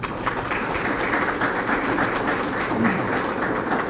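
Small seated audience applauding, steady clapping that starts just after the beginning and carries on through.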